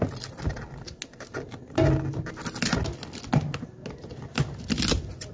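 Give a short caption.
Worn heel top piece being gripped and prised off a shoe heel with cobbler's pincers: irregular tearing and crunching, with sharp cracks as it pulls away.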